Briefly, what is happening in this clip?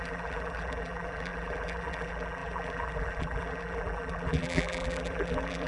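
Concrete truck's engine running at a steady speed, a constant droning tone.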